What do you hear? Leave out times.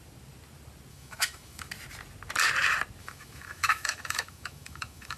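A plastic snowflake-shaped toy makeup palette handled and swung open, clicking and rattling.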